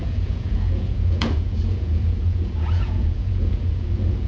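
A steady low hum throughout, with one sharp click about one and a half seconds in as a handheld microphone is picked up and handled.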